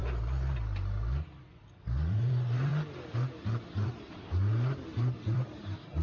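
Toyota Land Cruiser 80 series off-road 4x4 engine, held at steady revs, easing off about a second in, then revved again and again in short bursts of throttle.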